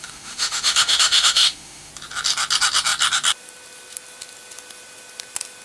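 Small hand file scraping in quick short strokes, about eight a second, in two runs of about a second each. After that come only a few faint clicks of small parts being handled.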